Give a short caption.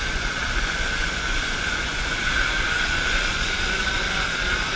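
REPTILE500 quadcopter flying overhead.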